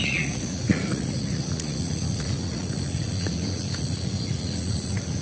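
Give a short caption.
Insects calling in a steady high-pitched chorus that pulses evenly.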